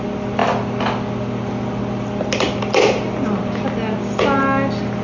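A few light taps as seasoning is shaken into a small microwave cooker, then a sharp clack about two and a half seconds in as its lid is set on, and a second knock a little later. A steady low hum runs underneath.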